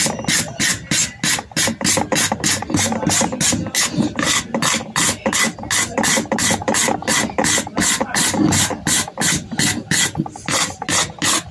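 A steel hand scraper drawn again and again along an imbuia-wood rifle stock, about three quick rasping strokes a second. It is taking the worn old finish down to bare wood.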